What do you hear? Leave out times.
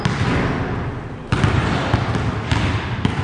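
Basketballs bouncing on a gym court in irregular, repeated thuds, with short high squeaks scattered between them.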